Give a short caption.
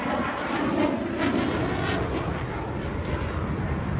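Eurofighter Typhoon jet fighter's twin turbofan engines during a display flight.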